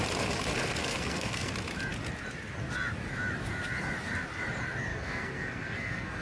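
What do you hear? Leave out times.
A large flock of pigeons taking off from opened release crates.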